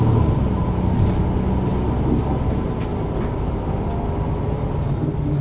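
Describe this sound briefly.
Mercedes-Benz Citaro 2 LE city bus with a Daimler OM 936 h six-cylinder diesel, heard from inside as it pulls away and accelerates.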